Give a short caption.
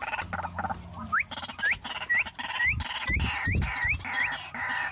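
Caged white-breasted waterhens calling together in a dense run of sharp clicking notes.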